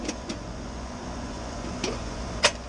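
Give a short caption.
Steady machine hum of air-conditioning equipment running.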